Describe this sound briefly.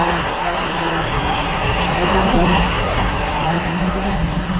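Flip FPV Pro quadcopter's electric motors and propellers whining overhead, the pitch sliding up and down as the motors change speed.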